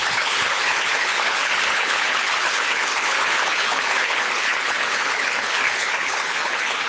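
Audience applauding in a lecture hall, steady clapping that dies away near the end.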